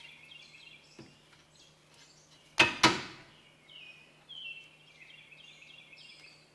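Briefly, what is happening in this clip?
Light metal handling of the rear brake caliper.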